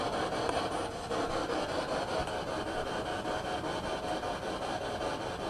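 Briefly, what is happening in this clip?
Spirit box, a radio that scans through stations, sweeping without a break: a steady hiss of radio static with a slightly choppy flutter.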